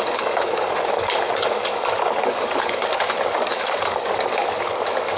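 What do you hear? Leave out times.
Log fire crackling in a fireplace.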